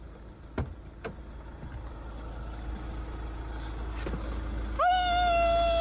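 A low outdoor rumble slowly growing louder, with a few sharp clicks, then near the end a woman's long, drawn-out, high-pitched "hé" call greeting her dogs.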